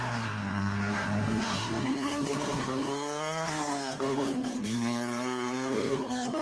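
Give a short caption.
Small hatchback rally car's engine at high revs as it drives a stage.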